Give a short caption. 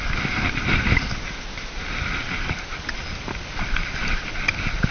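Wind buffeting the camera microphone, an uneven low rumble with a few short clicks of handling.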